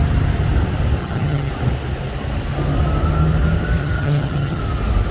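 A fire engine's siren wailing, its pitch sliding down, then slowly up to a peak about four seconds in and down again, over a steady rumble of road traffic.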